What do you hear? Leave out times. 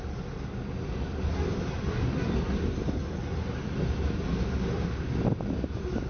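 Loaded coal train's cars rolling past, with a steady low rumble of steel wheels on rail and scattered sharp clacks.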